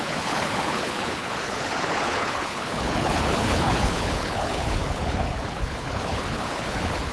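Sea surf washing against a rocky shore, a steady rushing noise with wind. From about two and a half seconds in, a low wind rumble on the microphone joins it.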